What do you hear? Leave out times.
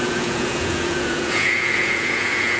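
Tormach Slant-Pro CNC lathe turning and boring a steel spindle under flood coolant.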